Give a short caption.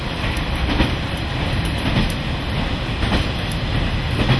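Inside a KiHa 40 diesel railcar on the move: the diesel engine's low drone with the wheels clicking over rail joints.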